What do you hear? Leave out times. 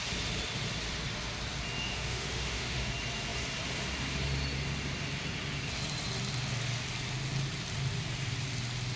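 Steady rain with cars driving along a wet road: an even hiss of rain and tyres on standing water over a low engine rumble.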